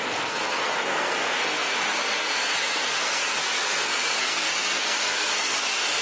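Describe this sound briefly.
De Havilland Canada Dash 8's twin turboprop engines running at taxi power, a steady propeller drone with a loud engine rush over it that neither builds nor fades.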